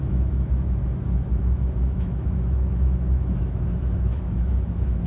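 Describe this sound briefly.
Inside a Volvo city bus while it drives: the steady low drone of the engine and drivetrain, with tyre and road noise and a few light interior rattles.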